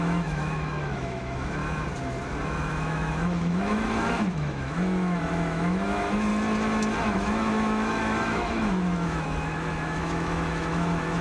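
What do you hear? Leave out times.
Rally car's engine heard from inside the cockpit at full stage pace, its pitch climbing and dropping through upshifts and downshifts.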